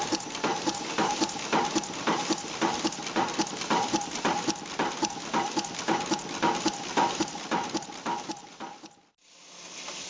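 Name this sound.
power press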